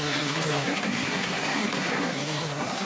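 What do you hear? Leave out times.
Hyundai World Rally Car's engine being driven hard at speed.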